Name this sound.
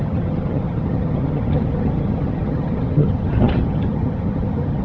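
truck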